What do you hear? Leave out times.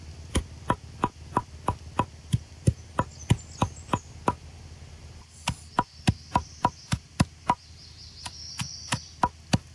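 A large knife chopping fresh green herbs on a wooden cutting board.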